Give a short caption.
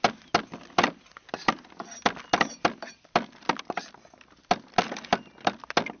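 Chicken feet being washed by hand in a metal basin of water, a steady splashing and sloshing.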